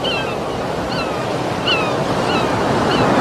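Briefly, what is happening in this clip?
Surf washing on a sandy shore, growing steadily louder, with a bird calling over it again and again in short, falling chirps.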